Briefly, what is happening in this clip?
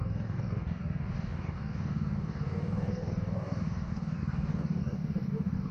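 Go-kart engine running under way, revving up and easing off again and again, its pitch rising several times over the stretch.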